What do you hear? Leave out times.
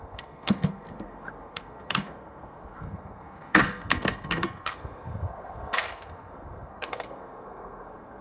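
Hand pop-rivet gun pulling 4.8 mm blind rivets into an aluminium window frame.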